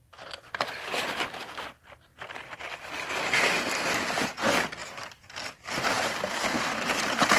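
Crumpled paper packing rustling and crinkling as hands dig through a cardboard shipping box, in several long stretches broken by short pauses.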